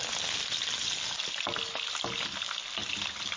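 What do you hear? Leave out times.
Hot oil sizzling and crackling in a nonstick frying pan as petai (stink beans) fry.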